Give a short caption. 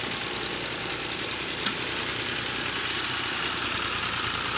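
Al-Ghazi Ghazi tractor's diesel engine running steadily under load as it pushes soil with a front dozer blade.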